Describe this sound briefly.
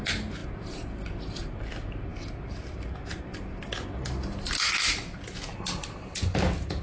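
Plastic pry card and small phone parts being handled: scattered light clicks and taps.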